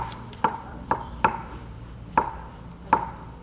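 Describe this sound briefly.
Kitchen knife chopping food on a wooden cutting board.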